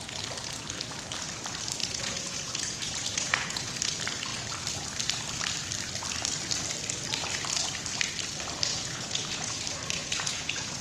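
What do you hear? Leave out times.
Steady rushing and trickling water, with many small drips and ticks scattered throughout.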